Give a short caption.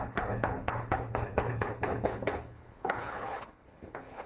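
Plastic dough scraper chopping repeatedly through a shaggy, floury bread dough and striking the stone worktop beneath.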